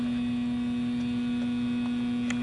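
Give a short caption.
A steady, pitched hum, with a few light clicks and taps at the RC buggy's motor pinion gear as it is worked loose and knocked off.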